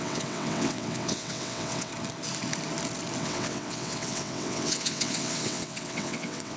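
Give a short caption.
Marinated chicken breast pieces sizzling and frying in hot oil in a frying pan, with occasional light taps of chopsticks or a spatula on the pan.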